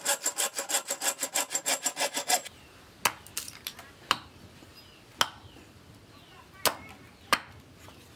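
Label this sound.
saw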